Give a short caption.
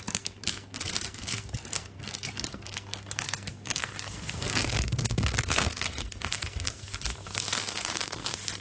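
Something crinkly being crumpled and handled continuously.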